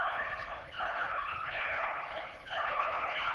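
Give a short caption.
A pack of beagles baying on a rabbit's scent, several voices overlapping almost without pause.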